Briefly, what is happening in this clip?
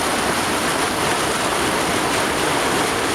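Monsoon-swollen, muddy river in flood, rushing and churning against a stone embankment: a steady, loud noise of turbulent water.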